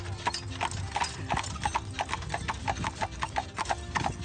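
Hooves of a pair of horses pulling a carriage clip-clopping on a paved road, in a quick, even rhythm of about four to five strikes a second, with a steady low rumble underneath.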